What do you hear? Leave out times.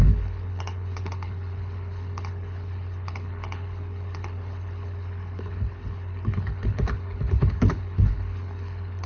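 Tapping and clicking on a laptop's keys and buttons, picked up by its built-in microphone.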